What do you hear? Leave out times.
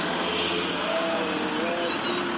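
Street traffic ambience: a steady wash of noise with a vehicle engine running.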